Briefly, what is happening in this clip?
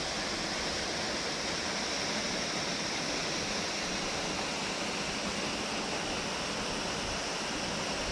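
Waterfall pouring into a rock pool.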